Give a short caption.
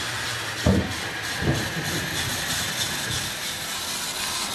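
Radio-controlled model trucks running on an indoor course: a steady hiss and whir.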